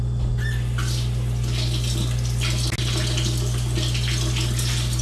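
Kitchen tap running, water splashing into the sink; it comes on about half a second in and runs steadily.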